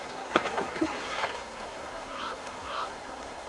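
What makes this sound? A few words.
horse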